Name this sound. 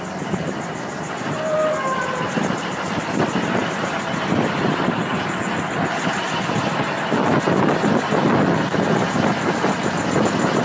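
excavator engine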